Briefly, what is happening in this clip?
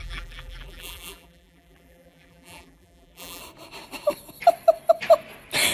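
Wheezy, high-pitched laughter.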